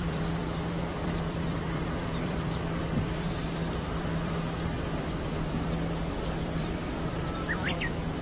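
Outdoor ambience above the sea: a soft, even background hiss with a steady low hum under it. Faint high bird chirps come and go, and a short, sharper bird call sounds about seven and a half seconds in.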